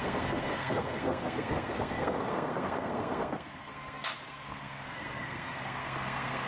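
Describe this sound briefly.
Cummins M11 inline-six diesel of a dump truck running while the PTO-driven hydraulic hoist raises the aluminum dump body, a steady whine over the engine note.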